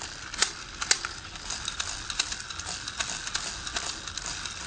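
Wood fire crackling in a small stainless wood-burning camp stove: irregular sharp pops over a steady hiss, with two louder pops about half a second and a second in.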